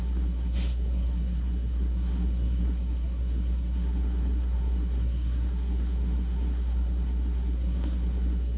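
Loud, steady electrical mains hum: a low buzz with a ladder of overtones, unchanging throughout.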